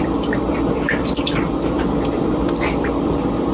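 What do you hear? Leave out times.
Chicken broth poured from a carton into canning jars of raw chicken: faint trickling and dripping.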